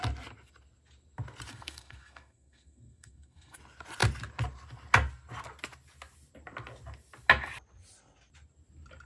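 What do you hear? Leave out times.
Plastic handling noises from a toy RC car.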